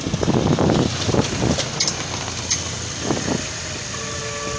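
Off-road rally car passing close by on a sandy dirt track, its engine and tyres loudest about a second in, then dropping away as it goes past. A steady tone comes in near the end.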